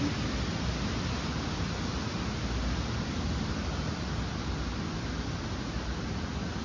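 Steady outdoor rushing noise, heaviest in the low end, with no distinct sounds standing out.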